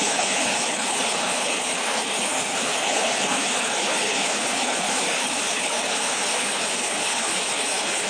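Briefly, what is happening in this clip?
Let L-410 UVP Turbolet's two Walter M601 turboprop engines running on the ground: a steady rush of turbine and propeller noise.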